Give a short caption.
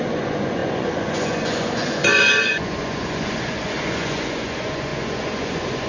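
Steady mechanical noise of workshop machinery.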